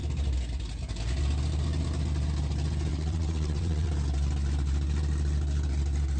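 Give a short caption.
1989 Dodge D150's 440 big-block V8 running at low revs as the truck rolls slowly.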